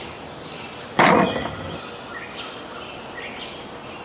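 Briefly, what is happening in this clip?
Birds chirping in short scattered calls over a steady outdoor background hiss.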